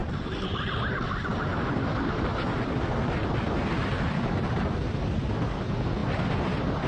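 Steady wind rush buffeting the microphone of a camera riding on a moving police motorcycle, with the motorcycle's engine running underneath.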